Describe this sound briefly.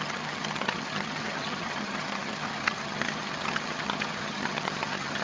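Rain pattering steadily with many small ticks.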